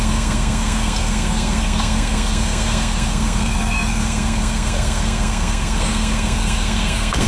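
Pickup truck idling with a steady low rumble; near the end its driver's door shuts with a single sharp thump. Faint bird chirps sound once or twice.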